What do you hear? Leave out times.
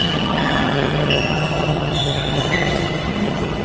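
Badminton shoes squeaking on the court floor during a rally, with a few sharp racket-on-shuttle hits and a murmur of voices.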